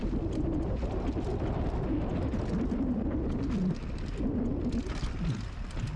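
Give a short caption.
Mountain bike riding down a rocky dirt trail: knobby tyres crunching over dirt and stones, with many sharp rattles and clacks from the bike over bumps and a steady low rumble.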